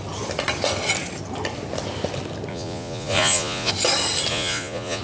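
Scattered knife taps and clinks of utensils and a glass bowl, with a louder clatter a little past halfway, over the faint steady sizzle of butter heating in a pot.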